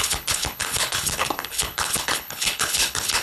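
A deck of oracle cards being shuffled by hand, overhand style: a quick, uneven run of card flicks and slaps, several a second, that stops at the end.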